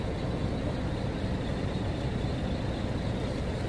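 Tour bus engine idling with a steady low rumble.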